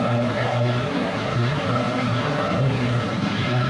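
Suzuki 175 outboard motor running steadily with the boat under way, a level engine drone with the rush of the wake and wind over it.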